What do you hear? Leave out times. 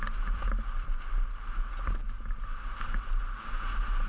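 Wind rumbling on a helmet-mounted camera's microphone while a downhill mountain bike rolls over a rough dirt trail, with many sharp rattles and knocks from the bike and tyres on the bumps.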